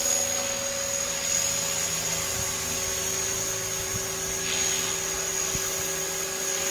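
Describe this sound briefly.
Align T-REX 500 electric radio-controlled helicopter in flight.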